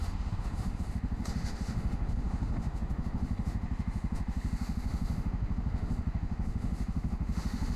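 Motorcycle engine running steadily at low revs while the bike is ridden slowly, its firing pulses even throughout, with a few brief rushes of noise over it.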